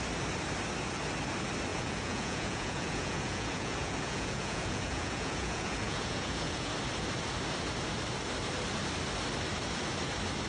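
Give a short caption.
Burney Falls waterfall: a steady rush of water pouring down the cliff into its plunge pool.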